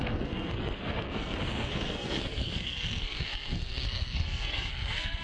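Wind buffeting the microphone over the steady buzz of radio-controlled cars racing on a dirt track. In the second half, a motor's pitch rises and falls as it revs.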